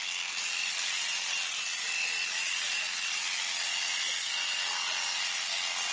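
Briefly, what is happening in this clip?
Two electric sheep-shearing handpieces running continuously as they cut through fleece: a steady buzzing hiss with a high, steady whine on top.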